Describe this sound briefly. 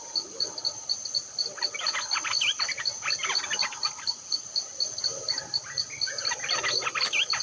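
Forest ambience: a steady, high, pulsing chorus of calling insects or frogs.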